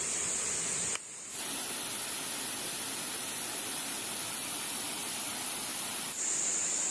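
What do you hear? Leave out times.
Steady forest ambience: a rushing, water-like noise with a high, steady insect drone over it. Both change abruptly at several cuts.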